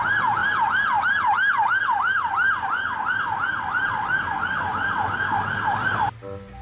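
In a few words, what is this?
police siren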